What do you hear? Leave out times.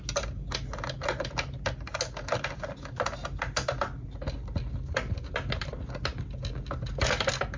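Rapid, irregular clicking and tapping of small screws, hand tools and plastic fan housing parts being handled and fitted, in bursts with short pauses, over a faint steady low hum.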